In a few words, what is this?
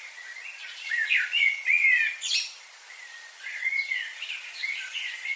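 bird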